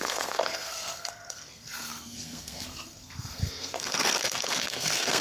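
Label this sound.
rooster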